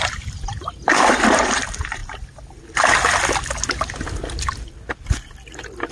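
Water splashing and streaming off a nylon mesh keep net as it is hauled up out of the river, in three bursts, the last one longest.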